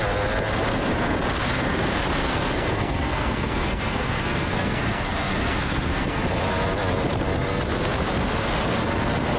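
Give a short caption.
Two-stroke kart engine running under load, its revs dropping and climbing again several times as the kart goes through the corners and along the straights, with wind noise on the microphone.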